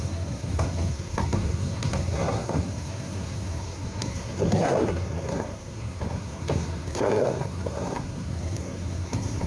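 A spatula stirring and turning shredded cabbage, carrots and capsicum in a nonstick pan, scraping and rustling in separate strokes every two to three seconds.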